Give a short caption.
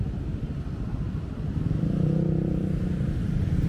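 Motorcycle engine running steadily while riding along a city road, with wind rumble on the microphone.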